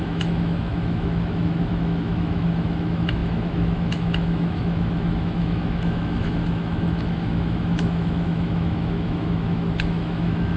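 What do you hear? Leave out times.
Steady hum of an electric fan running, with a strong low drone and an even hiss, and a few faint clicks now and then.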